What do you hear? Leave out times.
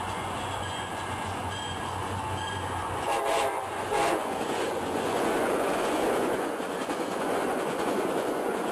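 MBTA commuter train approaching and passing close by: a low steady diesel engine drone.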